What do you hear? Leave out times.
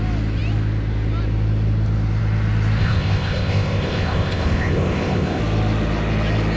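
Voices shouting and calling across a football pitch during play.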